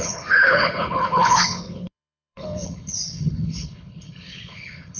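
High-pitched animal calls: a busy run of chirps and squeals for about two seconds. The sound then cuts out completely for a moment and comes back as scattered high chirps.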